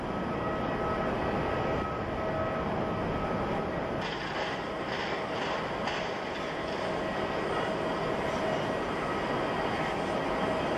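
Jet airliner engines on landing approach: a loud steady rush of engine noise with a thin whine running through it, the whine shifting lower about halfway through.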